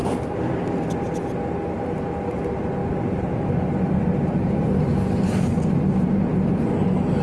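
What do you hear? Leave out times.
Helsinki tram pulling away and running along street tracks.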